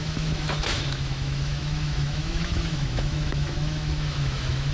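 A steady engine or motor hum holding one pitch, over a low rumble, with a sharp click about a second in.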